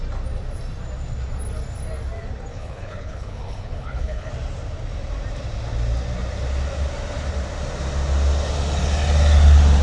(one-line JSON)
{"title": "Vilnius, Lithuania, at Uzupis Angel sculpture", "date": "2019-10-18 18:20:00", "description": "A sculpture of an angel was placed in the central square of Užupis (\"art\" part of Vilnius). The bronze angel, has become the symbol of Užupis. Just standing at the sulpture and listening...", "latitude": "54.68", "longitude": "25.30", "altitude": "102", "timezone": "Europe/Vilnius"}